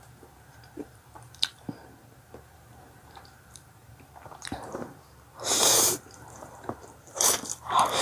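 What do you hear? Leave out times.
Close-miked eating of stir-fried instant noodles.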